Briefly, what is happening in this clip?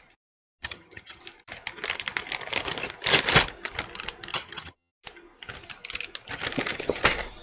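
Clear plastic bags crinkling and plastic sprues clattering as bagged miniature scenery is handled and packed into a cardboard box. It comes in bursts of crackling and clicking, broken by two short silent gaps.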